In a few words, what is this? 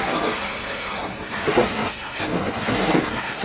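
pressure washer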